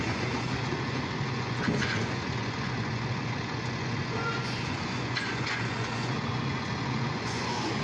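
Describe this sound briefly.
Automated side-loader refuse truck's engine running steadily while its hydraulic arm lifts a recycling cart over the hopper, empties it and sets it back down.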